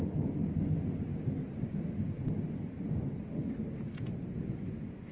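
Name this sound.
thunder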